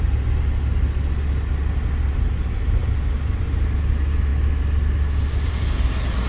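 Heavy camper van driving, heard from inside the cab: a steady low rumble of engine and road noise. About two-thirds of the way through, wind rushing in at an open side window grows louder.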